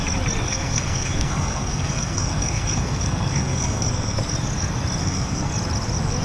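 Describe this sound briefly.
Insects chirping steadily in a high, rapidly pulsing trill.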